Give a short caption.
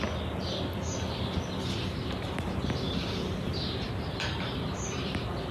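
Parrot's beak biting and clicking on a plastic bottle cap, with a few sharp taps, over frequent small bird chirps.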